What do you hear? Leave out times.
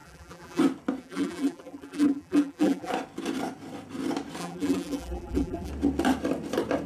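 Sharp chisel trimming cured epoxy flashing off the edges of a freshly moulded glassfibre glider fuselage: irregular sharp clicks, chips and short scrapes, some of them brief bursts of rapid clicking.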